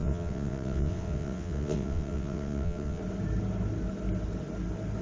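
A steady low mechanical hum with a constant drone, like an engine running, and one faint click about two seconds in.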